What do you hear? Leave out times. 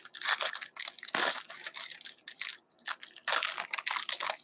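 2019-20 O-Pee-Chee hockey card pack handled.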